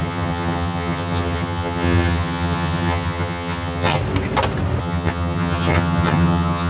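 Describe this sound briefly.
Plastic clicks and taps from a table fan's parts being fitted by hand: a connector pushed onto the control board and the small swing motor seated in the plastic housing.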